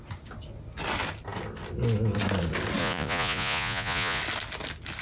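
Close crinkling and rustling from things being handled, starting about a second in and going on irregularly, with a faint voice muttering under it.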